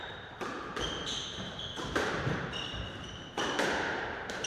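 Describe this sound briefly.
Squash rallies on a hardwood court: a squash ball smacked by racquets and hitting the walls in quick runs of sharp hits, with short squeaks of court shoes on the wooden floor. There are pauses between the runs.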